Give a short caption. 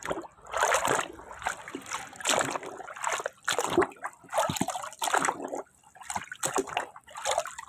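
Water splashing, sloshing and dripping as a plastic toy airplane is dipped and swished by hand in muddy water to wash off the mud.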